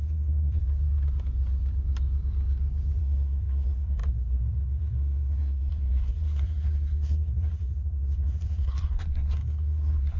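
Steady low rumble inside the cab of a Ford conversion van as it moves off, with a few faint clicks and knocks.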